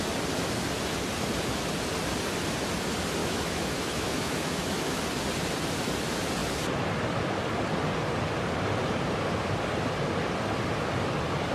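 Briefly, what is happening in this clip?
Steady rush of a river waterfall, water pouring over rocks.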